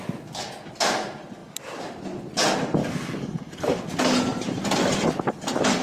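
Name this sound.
buffalo hooves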